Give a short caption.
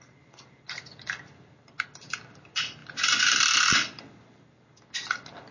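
Handheld adhesive tape runner drawn along a strip of paper.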